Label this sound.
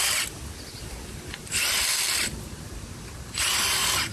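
power tool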